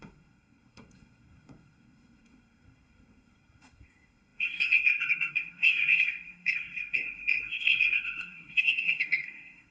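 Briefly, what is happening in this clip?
Recorded bird calls played through an AOMAIS portable Bluetooth speaker as a bird deterrent.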